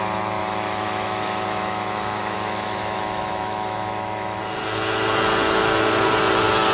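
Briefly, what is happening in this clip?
A powered sprayer's motor running steadily.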